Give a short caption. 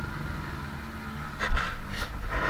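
Off-road motorcycle engine revving hard in repeated bursts, with several sharp knocks and thumps.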